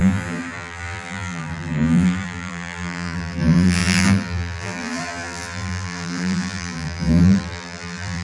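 Small Opel hatchback's engine revving up and falling back again and again, about five times, as the car is driven back and forth to ram a wall. About three and a half seconds in there is a short, sharp burst of noise.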